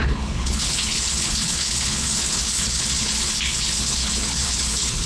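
Handheld shower head spraying water steadily in a tiled shower stall, the spray starting about half a second in.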